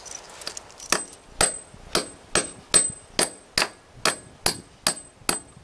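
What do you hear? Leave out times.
Claw hammer driving quarter-inch Red Head wedge anchors into drilled holes in stone.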